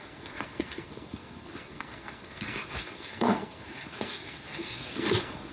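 Soft handling noise of a phone camera being moved about in a small room: scattered faint clicks and rustles, with two sharper knocks about three and five seconds in.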